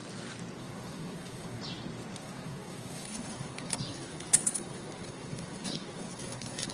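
A bird chirping faintly, short falling chirps about every two seconds, over small clicks and crinkles from fingers unfolding a small paper packet; a sharp click about four and a half seconds in is the loudest sound.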